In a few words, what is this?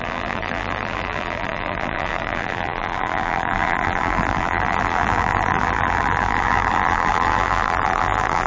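truck engine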